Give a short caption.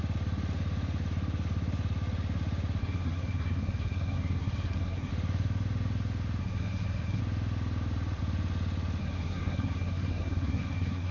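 Engine of a Hymek-style miniature railway locomotive running steadily with a low drone while the train is under way.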